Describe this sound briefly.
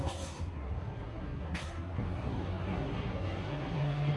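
A metal ladle stirring thick nihari in a large aluminium pot.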